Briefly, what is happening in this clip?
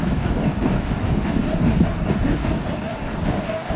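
A steady mechanical hum with a constant mid-pitched tone over a rushing noise, unchanging throughout.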